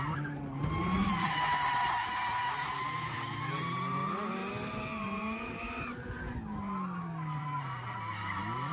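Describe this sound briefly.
Nissan Bluebird's SR20 drift engine revving up and down over and over while its rear tyres squeal and smoke through a drift.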